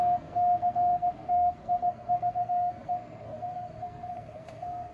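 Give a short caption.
Morse code tone from a Yaesu ham transceiver's speaker: W1AW's ARRL bulletin in CW, a single steady-pitched tone keyed into dots and dashes over faint band hiss.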